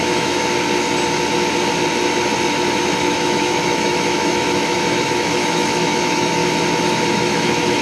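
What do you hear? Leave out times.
Goodman heat pump outdoor unit running in cooling mode: the steady hum of the compressor over the rush of the condenser fan, with several steady tones.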